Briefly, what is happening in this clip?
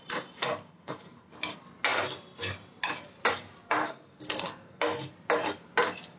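Wooden spoon stirring dry-roasting seeds and lentils (fenugreek, mustard, cumin, chana dal) in a nonstick kadai.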